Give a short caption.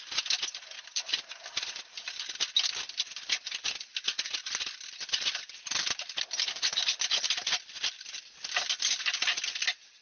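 Wooden bars of a Kentucky-style folding garden chair clacking and knocking against one another as steel threaded rods are pushed through them and the slatted assembly is lifted and folded. Irregular light clicks and rattles.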